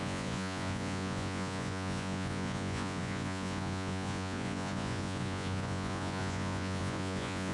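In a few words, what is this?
fountain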